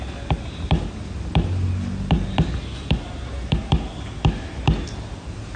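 Stylus tip clicking against a tablet's glass screen during handwriting: about a dozen sharp, irregular clicks, roughly two a second.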